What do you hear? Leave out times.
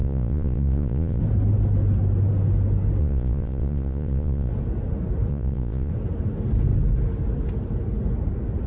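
Car driving on a wet road, heard from inside the cabin: a steady low rumble of road and engine noise, with a low hum that swells in and fades out several times.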